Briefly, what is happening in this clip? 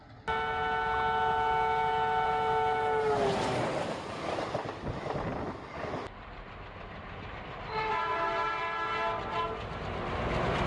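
Indian Railways diesel locomotive horns sounding four long blasts as trains pass close by at speed.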